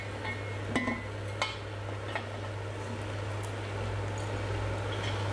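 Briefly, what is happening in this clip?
Scattered metal clinks and knocks as the tubular steel frame of a dining chair and its screws are handled and fitted together by hand, over a steady low hum.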